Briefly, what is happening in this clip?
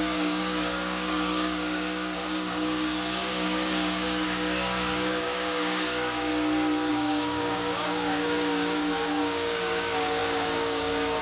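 1974 GMC pulling truck's engine revving up hard.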